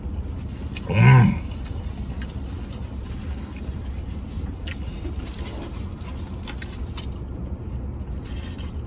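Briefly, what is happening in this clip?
Steady low vehicle rumble, with a man eating over it.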